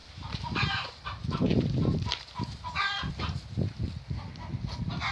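Farmyard animal calls: three short, pulsing calls about two seconds apart, over low rumbling noise.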